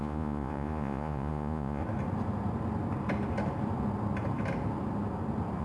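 A few light metallic clicks, mostly around the middle, as a T-handle tap wrench is fitted and turned in a part held in a steel drill-press vise. Under them runs a steady low hum.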